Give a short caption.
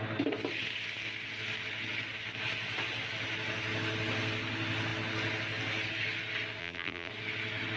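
Chopped raw goat head meat sizzling as it goes into a hot aluminium pot of sautéing garlic, onion and ginger.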